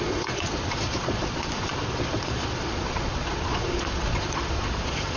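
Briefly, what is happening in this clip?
Small scattered clicks and taps of metal parts being worked by hand inside a Singer 401A sewing machine as the cam follower is fitted back toward its slot.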